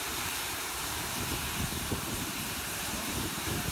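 Steam locomotive 46100 Royal Scot blowing off steam through its safety valves: a loud, steady hiss with irregular low rumbling underneath. Lifting safety valves are the sign that the boiler is at full working pressure.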